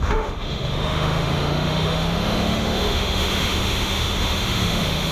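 Motorcycle engine under steady acceleration, its pitch climbing slowly as the bike gains speed, with wind rushing over the helmet-mounted microphone.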